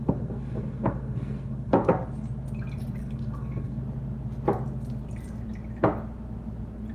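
Lemon juice being squeezed by hand into a glass: a handful of irregular drips and squishes. A low steady hum runs underneath and stops about two-thirds of the way through.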